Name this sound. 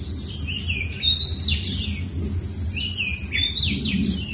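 bird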